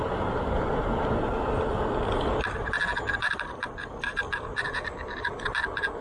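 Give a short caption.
Bicycle rolling along a paved path with steady wind and tyre noise.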